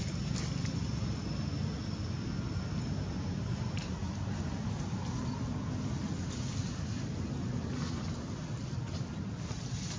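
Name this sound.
ambience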